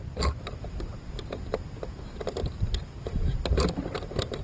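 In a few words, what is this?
clicks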